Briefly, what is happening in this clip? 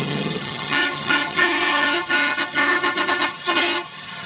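A large motorhome's engine running and rising in pitch as it approaches.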